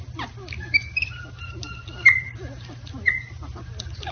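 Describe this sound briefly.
Baby monkeys giving a dozen or so short, high squeaks and chirps, scattered unevenly, with a few soft clicks over a steady low hum.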